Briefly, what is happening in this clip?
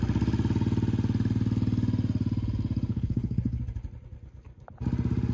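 Royal Enfield 350's single-cylinder engine running as the motorcycle rides off, a fast, even beat of firing pulses.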